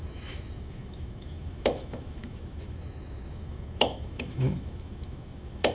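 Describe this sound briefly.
Handheld spot welder tacking a thin steel strip onto a steel bar.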